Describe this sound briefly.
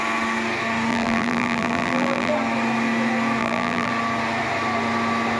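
Electric mixer grinder (mixie) running steadily, its motor humming as it grinds spice masala.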